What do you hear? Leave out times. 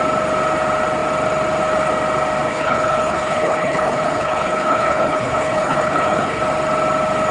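Steady hum of a small fan motor with a constant high whine over a hiss, unchanging throughout.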